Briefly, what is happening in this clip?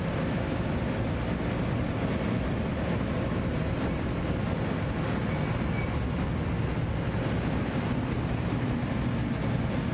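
NJ Transit passenger coaches rolling past close by, their wheels running over the rails with a steady, loud rumble.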